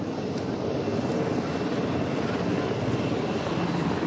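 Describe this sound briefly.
Military helicopter hovering close by, its rotor and engine making a steady, loud beating noise.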